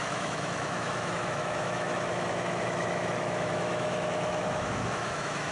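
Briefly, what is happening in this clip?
John Deere 6215R tractor's six-cylinder diesel engine idling steadily.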